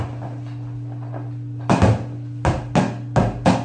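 A large rubber emoji ball being batted with ping pong paddles and bouncing on the table: one knock at the start, then after a pause a quick run of five knocks in the second half. A steady low hum runs underneath.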